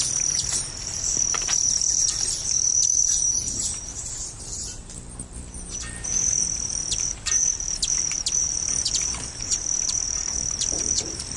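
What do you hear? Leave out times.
Nature ambience.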